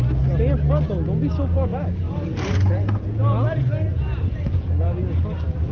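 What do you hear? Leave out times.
Several people chatting in the background, with no clear single voice, over a steady low rumble.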